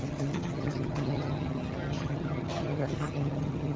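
Store-aisle background: a steady low hum with faint voices in the distance, and the rub and knock of a handheld phone moving against clothing.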